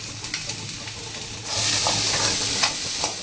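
Chopped spring onion greens and onion sizzling in hot oil in a steel kadhai, with a steel spoon clicking and scraping on the pan as it stirs. The sizzle turns louder about one and a half seconds in.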